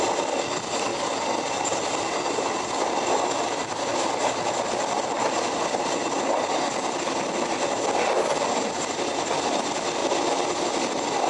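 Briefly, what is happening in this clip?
Passenger train running at speed, heard from inside the last carriage: a steady rumble of steel wheels on rail with a few faint clacks over rail joints.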